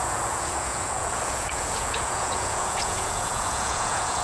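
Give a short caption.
Insects calling steadily in the grass, with a few short scrapes and knocks as an old black air hose is pulled up out of the turf.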